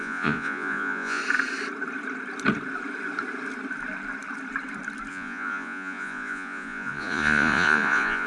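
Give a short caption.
Scuba diver breathing underwater through a regulator.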